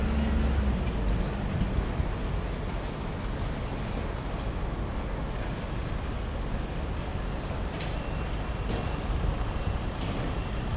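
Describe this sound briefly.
Steady, even outdoor roar with a low hum that fades in and out, and a few light clicks.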